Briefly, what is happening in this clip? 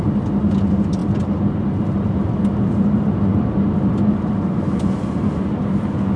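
Car driving at a steady speed: even tyre and road noise with a steady low hum.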